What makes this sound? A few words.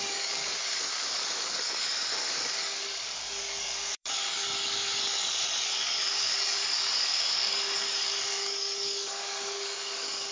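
CNC router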